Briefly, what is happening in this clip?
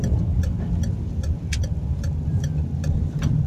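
Car engine and road noise heard from inside the cabin while driving.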